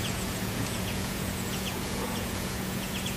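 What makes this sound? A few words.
bird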